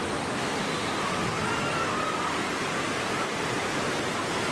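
Steady rush of water pouring down rock cascades into a water ride's channel, an even wash of noise with no breaks.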